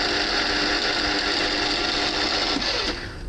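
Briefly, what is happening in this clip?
Small CNC lathe running, its spindle motor and drive giving a steady whine of many tones.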